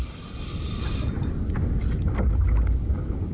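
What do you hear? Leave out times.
Wind buffeting an action camera's microphone and water slapping a plastic kayak hull, with the mechanical winding and clicking of a spinning reel cranked under load from a hooked fish.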